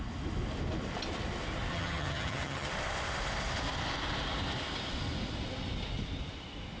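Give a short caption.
Class 628 diesel multiple unit running past on the rails.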